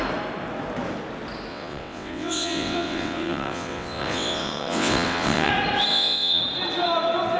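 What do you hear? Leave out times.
Sounds of an indoor floorball game echoing in a large sports hall: players' shouts and calls scattered throughout, with frequent sharp knocks of sticks and the plastic ball against the wooden floor.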